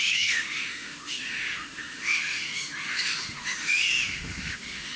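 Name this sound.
wildfowl flock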